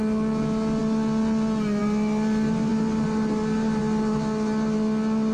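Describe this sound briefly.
Arctic Cat Wildcat XX race UTV engine heard from inside the cab, held at high, steady revs under full throttle.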